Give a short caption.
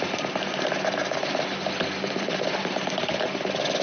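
Cotton cloth rubbed briskly back and forth over the leather of White's Semi-Dress boots while they are buffed after a wipe-down. The rubbing comes in rhythmic stretches with small clicks of handling, over a steady low hum.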